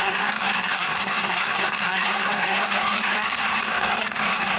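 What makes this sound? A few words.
quadcopter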